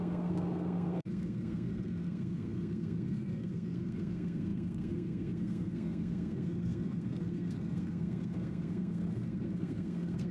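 Steady cabin noise inside a Boeing 737-800 on its approach: the drone of its CFM56 turbofan engines and rushing airflow, with a low hum. The sound cuts out for an instant about a second in.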